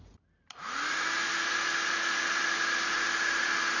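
Handheld blow dryer switched on just under a second in, its motor quickly spinning up to a steady hum and whine over a constant rush of air, blowing on wet paint to speed its drying.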